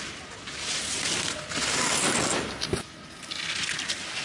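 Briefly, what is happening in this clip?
Ski edges scraping and carving on hard-packed snow as slalom skiers come through the gates, each turn a swelling hiss, with sharp knocks of skis or arms hitting the gate poles.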